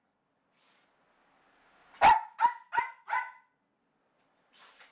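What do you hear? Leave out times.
Yorkshire terrier barking in bouts of sharp, high-pitched yaps.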